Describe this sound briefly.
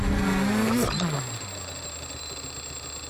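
A small motor runs at a low idle.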